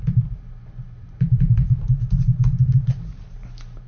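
Typing on a computer keyboard: a few separate keystrokes, then a quick run of keys from about a second and a half to three seconds in, with one last key near the end.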